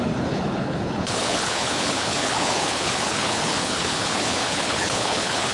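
Steady rushing noise. A low rumble under it stops abruptly about half a second in, leaving an even, brighter hiss.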